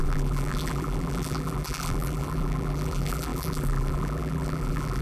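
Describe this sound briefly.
Trading cards being handled by gloved hands: soft sliding and light tapping as cards are sorted and set down.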